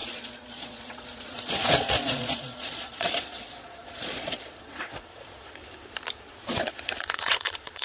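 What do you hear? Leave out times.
Fibrous rotting palm trunk being torn and broken apart by hand: irregular bursts of tearing and crunching.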